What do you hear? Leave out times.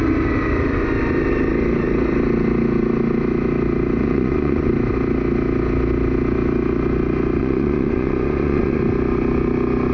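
Honda CB300F's single-cylinder engine running steadily while riding at cruising speed.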